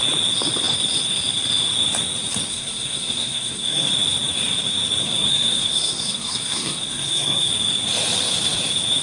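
Steady high-pitched drone of night insects, two unbroken tones, with two sharp clicks a little past two seconds in from a lighter being struck to light a hand-rolled cigarette.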